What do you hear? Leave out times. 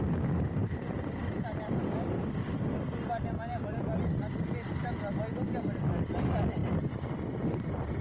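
Wind rushing over the microphone of a moving motorcycle, with the engine and road noise running steadily underneath.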